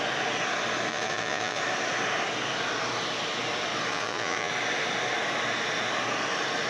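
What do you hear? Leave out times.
DevaCurl blow dryer with its hand-shaped diffuser attachment running steadily, a constant even blow of air.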